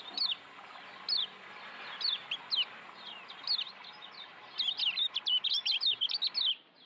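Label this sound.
white-eye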